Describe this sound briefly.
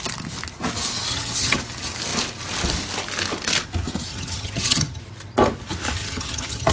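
Unboxing noises: packing tape cut and torn on a cardboard box, cardboard flaps handled, and plastic wrap crinkling and rustling in irregular bursts.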